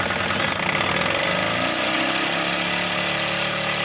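Wilesco D24 model steam engine running fast and chuffing hard in a quick, even beat, driving a stepper-motor generator by belt. About a second in, the pitch slides and the chuffing gives way to a smoother, steady running whir.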